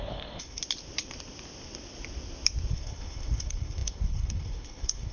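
Small wood campfire crackling faintly, with scattered, irregular sharp pops, one louder near the end, over a low rumble in the second half.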